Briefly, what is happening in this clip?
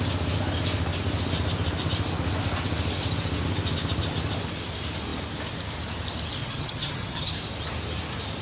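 Small birds chirping outdoors.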